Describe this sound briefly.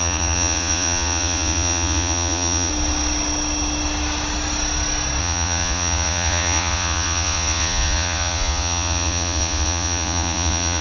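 Align T-Rex 550E electric RC helicopter in flight: the steady high whine of its electric motor and the whir of the main rotor, shifting a little in pitch and loudness as it flies about.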